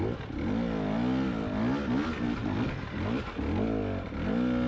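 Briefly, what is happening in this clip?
2022 Husqvarna TX300 two-stroke dirt bike engine under repeated throttle surges.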